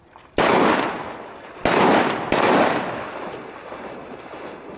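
Three shotgun blasts at flying ducks: one about half a second in, then two more close together a little over a second later, each followed by a long rolling echo.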